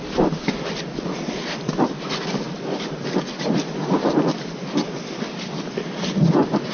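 Hikers' footsteps on a muddy, leaf-strewn trail: an irregular series of soft footfalls, about one or two a second, over a steady faint hiss.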